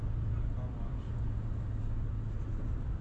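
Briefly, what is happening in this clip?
Road and engine noise inside a moving vehicle's cab: a steady low drone.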